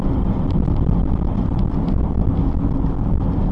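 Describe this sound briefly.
Steady engine and road noise of a car driving slowly, heard from inside the cabin through a dashcam microphone, with no impact or crash.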